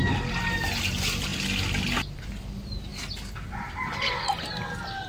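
Backyard chickens clucking and calling, with short pitched notes. A steady low hum under the first two seconds cuts off sharply.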